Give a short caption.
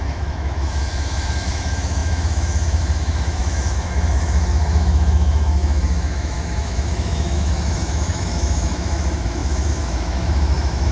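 Railroad crossing bell ringing steadily while a freight train led by two GE ES44DC diesel locomotives approaches and passes.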